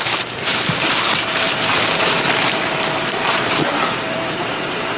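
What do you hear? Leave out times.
Crackling and crinkling of cardboard and plastic packaging being handled, with sharp clicks and scrapes, as supplies are unpacked at a food-prep counter.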